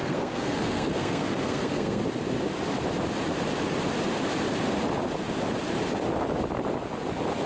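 Mountain stream cascading over granite rocks in a whitewater fall, a loud steady rush of water close by.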